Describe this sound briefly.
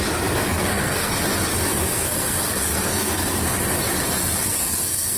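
Loaded-train coal cars rolling steadily past on a curve: steel wheels rumbling and clattering on the rail, with a steady high squeal from the wheel flanges grinding against the curved rail.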